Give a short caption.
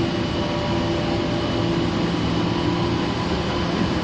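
Meitetsu 100 series EMU, an early resistance-control car, running in the subway: a steady rumble of wheels on rail with a motor whine that rises slowly in pitch.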